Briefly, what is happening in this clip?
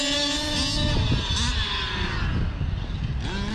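OBR 34cc two-stroke gas engines of 1/5-scale Losi 4x4 RC trucks racing at high revs, a steady high-pitched buzz.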